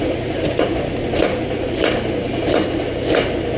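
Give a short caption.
Chef's knife chopping an onion on a plastic cutting board.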